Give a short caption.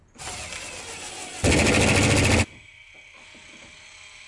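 Cordless power driver running in short loud bursts, driving screws through a window's nailing flange into the wall sheathing.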